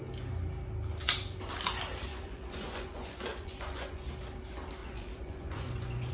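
Small clicks and taps of plates and tableware being handled during a meal, with one sharp click about a second in and two smaller ones just after. A faint steady hum runs underneath.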